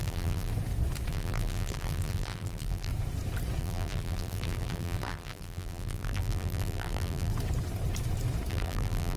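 Wood fire burning in a fireplace: irregular crackles and sharp pops over a steady low rumble, with a louder pop about five seconds in.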